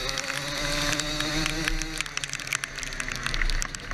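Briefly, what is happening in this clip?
ATV engine running.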